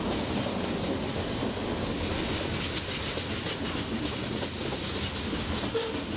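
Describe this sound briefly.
CSX mixed freight train's cars rolling past at close range, a steady loud rumble and clatter of steel wheels on the rails as the train brakes.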